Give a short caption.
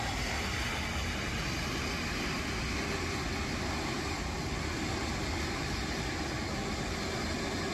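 US Air Force C-17 Globemaster III's four turbofan engines running loud and steady as the transport rolls along the runway, a whine over a deep rush.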